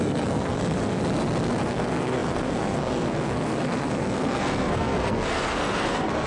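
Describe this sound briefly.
Steady loud rush of airflow buffeting the onboard microphone of an FPV model plane gliding with its motor off, with a few brief hissy swells.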